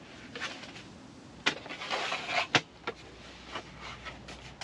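Spring-loaded metal legs of a Fox two-tier bivvy table being pulled and folded flat one after another: a string of sharp clicks and knocks with a short scrape in the middle and a quick run of small clicks near the end.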